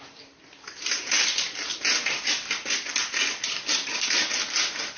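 A seasoning dispenser working over salmon fillets in quick rhythmic strokes, about five a second, starting about a second in.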